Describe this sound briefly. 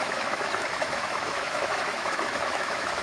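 Small brook running steadily: an even, unbroken rush of flowing water with no pauses or changes.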